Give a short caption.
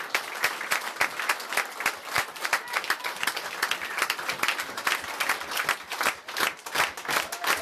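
Concert audience applauding.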